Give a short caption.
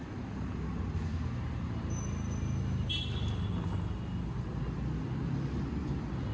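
City street ambience: steady traffic noise from a nearby avenue.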